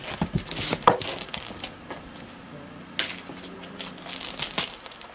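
Cats playing on a tile floor: scattered light taps and clicks, stretches of rustling, and one sharp loud knock about a second in.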